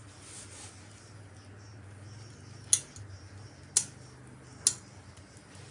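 Steam iron fed by a hose from a hanging water supply, giving three short hisses of steam about a second apart while a seam is pressed, over a low steady hum.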